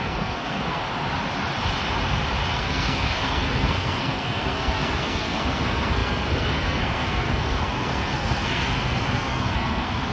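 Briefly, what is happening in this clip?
Distant airliner jet engines running, a steady rumble with a hiss.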